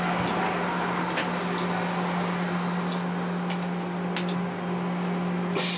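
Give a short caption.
Škoda 15TrM trolleybus heard from the cab: a steady electric hum over running noise as it drives and slows to a stop at the kerb.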